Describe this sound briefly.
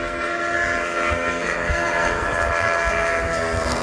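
Radio-controlled Top Flite Bonanza model plane flying overhead, its OS FS-120 four-stroke glow engine running with a steady buzzing drone.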